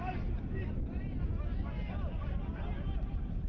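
Wind buffeting the camera microphone with a heavy low rumble, under players' voices shouting and calling out during a football match.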